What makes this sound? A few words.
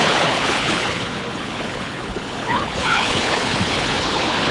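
ocean waves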